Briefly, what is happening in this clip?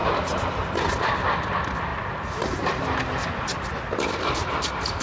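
Tennis balls struck with rackets in a rally.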